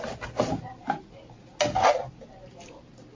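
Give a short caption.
Metal wire skimmer scraping and knocking against a pan while scooping cooked pieces out of the cooking liquid.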